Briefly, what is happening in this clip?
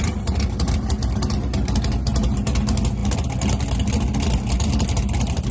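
Chevrolet S10 drag truck's engine running loudly with a low rumble at the starting line.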